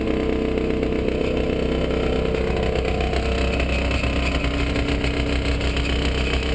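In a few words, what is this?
aircraft engine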